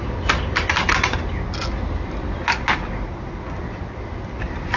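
Light clicks of hard plastic toy pieces knocking against each other and the plastic basket as it is handled: a quick run of clicks about half a second to one and a half seconds in, then two more near three seconds, over a low steady rumble.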